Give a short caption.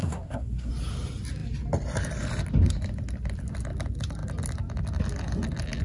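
A flat scraper blade scratching old sealant off the rim of a through-hull hole in a fiberglass hull, in many short strokes.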